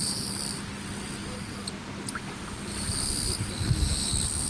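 Insects calling in a high, buzzy trill that comes in phrases about a second long with short gaps between them. A faint steady low hum runs beneath.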